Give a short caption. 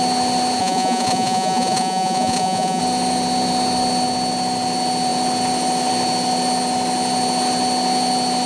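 Pro Action A105QW front-loading washing machine on a test spin after repair, its drum spinning at a steady speed. The motor gives a steady whine over a mechanical hum, with no rise or fall in pitch.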